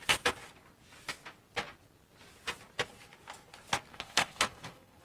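Paper pages being leafed through: faint, scattered rustles and light ticks, about a dozen, with one slightly sharper near the end.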